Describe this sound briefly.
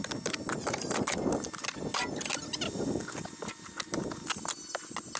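Sped-up shovel digging: a rapid, uneven run of sharp clicks and scrapes of a spade working into the ground.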